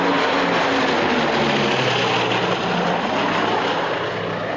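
Bristol Blenheim's two Bristol Mercury radial engines running loud at display power in a close low pass, with a heavy propeller rush; the engine note drops in pitch about one and a half seconds in as the aircraft passes overhead.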